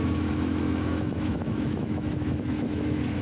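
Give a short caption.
Speedboat's Yamaha outboard motor running at a steady cruising speed, a constant engine note over the rush of the churning wake.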